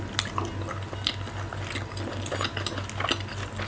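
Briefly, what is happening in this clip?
Close-miked chewing and wet mouth clicks and smacks as fufu dipped in okra stew is eaten with the fingers, over a steady low electrical hum.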